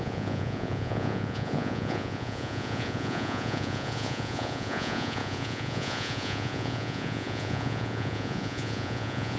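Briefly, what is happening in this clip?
Hitachi 670 LCH excavator's diesel engine running steadily under load.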